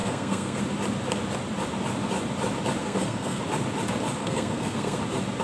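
Vegetable being grated on a handheld metal grater: quick rasping strokes repeating a few times a second, over a steady background hum.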